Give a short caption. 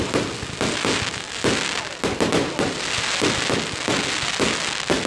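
Fireworks display going off.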